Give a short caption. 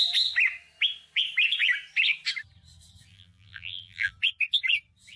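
Bulbul nestlings chirping in quick, dense runs of short high calls, begging to be fed.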